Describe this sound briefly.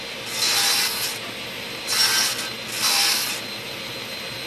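Table saw running steadily while its blade cuts angled segments off a walnut strip on a crosscut sled.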